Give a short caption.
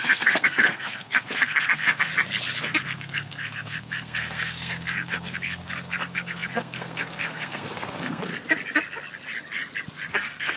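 Flock of mallard ducks calling.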